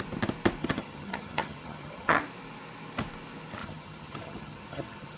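Hand potato masher working boiled potatoes and butter in a plastic bowl: irregular knocks and clicks of the masher against the bowl and squishing of the potatoes, with one louder knock about two seconds in.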